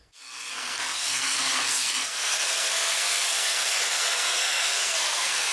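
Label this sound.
angle grinder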